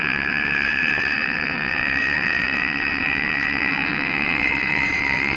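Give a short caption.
Twin-engine jet airliner coming in to land: its engines make a steady rushing noise with a whine that climbs slowly in pitch throughout.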